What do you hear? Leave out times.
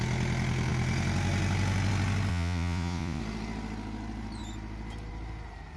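Mahindra Arjun Novo tractor's diesel engine running under load as it pulls a tine cultivator through tilled soil close by. The engine note swells and fades several times.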